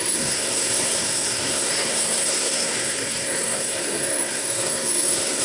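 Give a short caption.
Hughes OH-6A (MD369A) helicopter running on the ground with its main rotor turning: a steady high turbine whine from the Allison turboshaft over the rushing noise of the engine and rotor.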